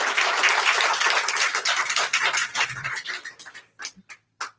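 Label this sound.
applause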